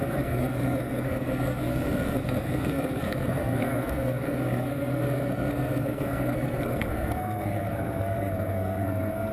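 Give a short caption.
Formula 1 tunnel-hull race boat's outboard engine running hard at racing speed, heard on board.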